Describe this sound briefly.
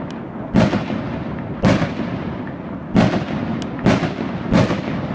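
Aerial fireworks going off.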